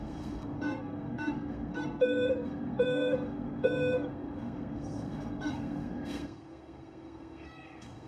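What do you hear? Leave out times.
Patient monitor beeping over a steady electrical hum: a few short beeps.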